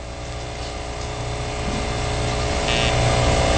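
Steady electrical hum and faint hiss of room noise, slowly growing louder.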